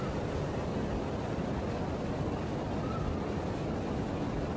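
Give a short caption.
Floodwater rushing through a street as a fast torrent: a steady, loud rush of churning water.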